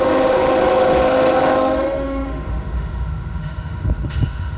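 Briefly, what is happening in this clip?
A CSX Tier 4 GE freight locomotive's air horn sounds as it approaches.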